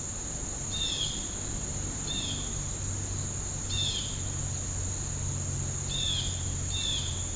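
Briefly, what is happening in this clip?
Steady high-pitched insect chorus.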